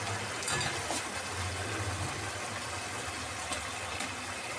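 Tomato-onion gravy in oil sizzling and bubbling in a pan as strained eggplant pieces are added, with a few light clicks and knocks, the loudest near the start.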